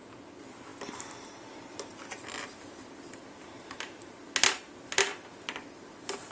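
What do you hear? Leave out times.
Scattered small plastic clicks and taps from a hook working rubber bands on a plastic peg loom.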